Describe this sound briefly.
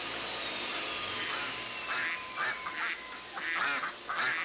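Power tools running, a circular saw and a string trimmer.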